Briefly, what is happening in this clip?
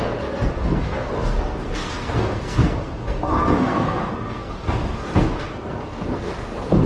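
Bowling alley noise: bowling balls rumbling down the lanes and pins being knocked down.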